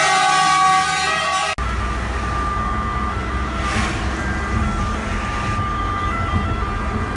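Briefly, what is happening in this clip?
Italian fire engine's two-tone siren alternating between two pitches, loud and close as the truck passes.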